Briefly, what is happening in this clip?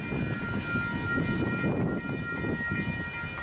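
Covered hopper cars of a freight train rolling past, wheels rumbling and clattering on the rails, with a steady high-pitched ringing tone running over it throughout.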